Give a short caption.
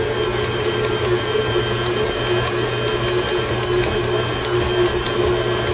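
KitchenAid Classic Plus tilt-head stand mixer's motor running steadily while its dough hook kneads pizza dough in the bowl, a steady hum and whine.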